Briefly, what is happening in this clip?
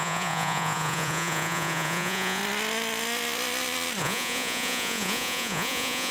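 A small engine runs steadily at a fairly high, even pitch. It rises a little early on and dips sharply in pitch several times, as if briefly throttled back.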